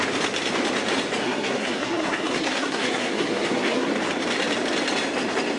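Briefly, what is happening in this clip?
Freight train passing close by behind an Alco diesel locomotive.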